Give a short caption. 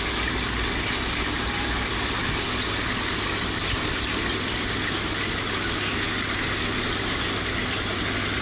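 Steady trickle of aquarium water over a constant low hum, with a few faint ticks.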